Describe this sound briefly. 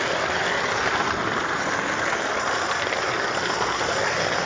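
Model train running on the layout, heard close from a camera wagon riding the track: a steady rolling rush of wheels on rail.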